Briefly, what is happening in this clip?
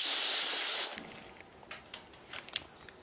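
A small stiff brush scrubbing grit in a window sash rail with light scratchy strokes.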